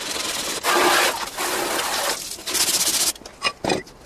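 Water from a hose spraying hard onto the sheet-metal fan housing of a VW Beetle air-cooled engine as it is washed down: a steady hiss that grows louder about a second in and cuts off a little after three seconds, followed by a few short clicks.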